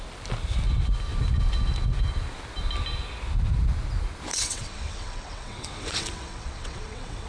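Gusty wind rumbling on the microphone, then a golf club striking a ball off the tee with a sharp click about four seconds in, followed by another sharp click a second and a half later.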